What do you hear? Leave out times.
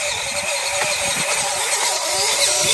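Electric motor and gear train of a 1:12 scale RC off-road truck whining as it drives.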